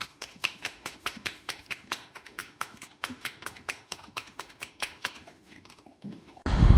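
Horse in a straw-bedded stall making a quick, even run of clicks, about four a second, which stops about five seconds in. A loud rush of noise cuts in near the end.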